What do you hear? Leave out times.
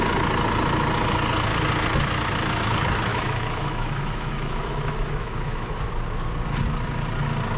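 John Deere 6140M tractor's diesel engine idling steadily, heard from outside the cab.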